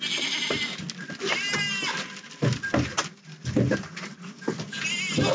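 Goats bleating three times, each a short quavering, high-pitched call, with a few dull knocks in the middle.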